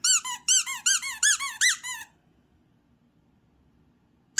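Plush squeaky dog toy shaped like a latte cup squeezed repeatedly by hand, its squeaker giving a fast run of squeaks, about four a second, each rising and falling in pitch. The run lasts about two seconds, and another quick run starts near the end.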